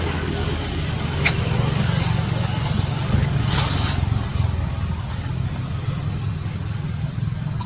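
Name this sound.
vehicle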